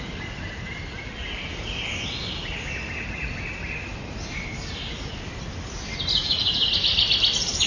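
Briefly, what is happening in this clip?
Wild birds singing.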